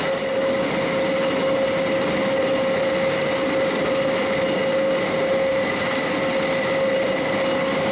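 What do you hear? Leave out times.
A parked Airbus A400M's turbines running steadily on the ground: a loud, even rush with a constant whine and a higher whistle above it.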